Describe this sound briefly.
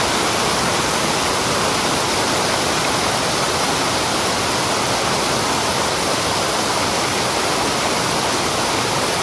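Creek water in heavy flow, pouring over a rock ledge in a small cascade.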